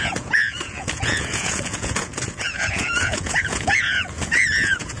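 Birds calling over and over in short calls that rise and fall in pitch, over the low rolling rumble of scooter wheels on a wet concrete sidewalk.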